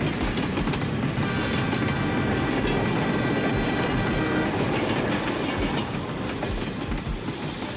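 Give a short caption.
Battery-operated toy train running on a plastic track.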